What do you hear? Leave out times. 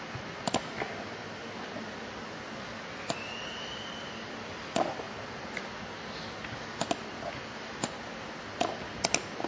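Computer mouse clicking at irregular intervals, a few of the clicks sharper and louder than the rest, over a steady background hiss.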